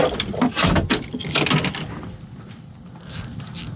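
Handling noise from a fishing rod and spinning reel on a boat: several sharp clicks and knocks in the first two seconds, then fainter ticks.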